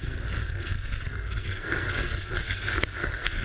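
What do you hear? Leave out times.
Telemark ski with the microphone mounted on it.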